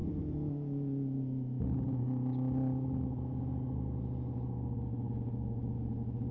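The Kawasaki ZX-10R inline-four motorcycle engine of a Formula 1000 race car running at low, steady revs as the car rolls slowly in first gear, heard from the cockpit. The note grows rougher in the low end about one and a half seconds in.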